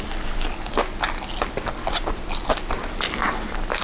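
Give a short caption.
Close-up biting and chewing of a chocolate-iced Krispy Kreme doughnut, with many small, irregular mouth clicks and crunches of the chocolate coating throughout.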